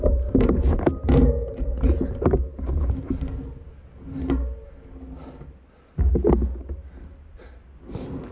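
Wind rumbling on a bike-mounted camera's microphone while riding a bicycle, with knocks and rattles from the bike over the road. The rumble dies down through the middle, comes back suddenly for a moment about five and a half seconds in, then eases again.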